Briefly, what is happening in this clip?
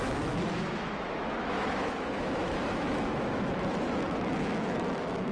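Fighter jet flybys.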